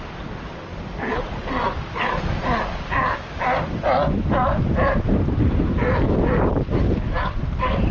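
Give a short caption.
Wind buffeting the microphone over waves washing against lava rocks.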